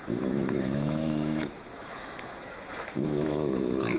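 Small dog lying on its back making two drawn-out, low, snore-like grumbles: a longer one just after the start and a shorter one near the end.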